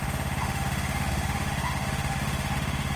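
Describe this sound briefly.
Wood-Mizer LX55 portable sawmill's 14 hp engine running steadily at an even pitch.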